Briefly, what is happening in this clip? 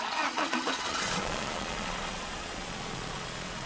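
BMW N42B18 1.8-litre four-cylinder petrol engine started for the first time after its fuel injectors were flushed and refitted.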